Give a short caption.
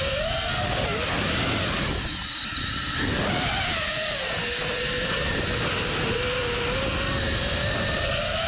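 Brushless motors and propellers of an iFlight Nazgul5 V2 5-inch FPV quadcopter on a 4S battery whining in flight, the pitch sliding up and down with the throttle.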